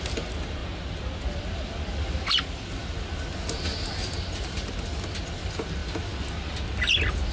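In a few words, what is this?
budgie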